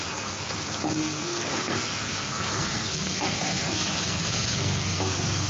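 Pork, potato and mustard-green curry sizzling in a non-stick kadai as it is stirred with a spatula, its cooking water just boiled off: a steady frying hiss.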